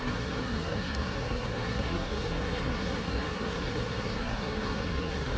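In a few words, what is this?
machine hum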